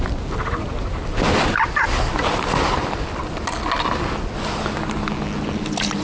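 Wind buffeting the microphone on open ice, with a few sharp clicks, a brief warbling call about one and a half seconds in, and a low steady hum that sets in about four and a half seconds in.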